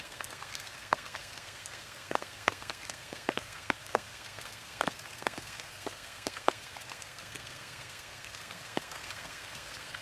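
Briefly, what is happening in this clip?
Steady rain falling through a tree canopy, with many sharp, irregular clicks of single drops striking close by.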